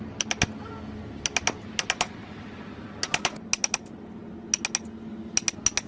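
A hand chisel cutting into wood: crisp ticks in quick clusters of two to four, about one cluster a second. The ticks stop shortly before the end.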